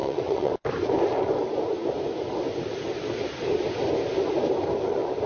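Strong wind rushing over the microphone, mixed with surf breaking on the shore; the sound cuts out for a split second about half a second in.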